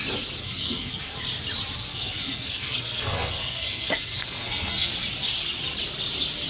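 Birds calling steadily in the background, a dense high chirping chorus, with a few faint knocks.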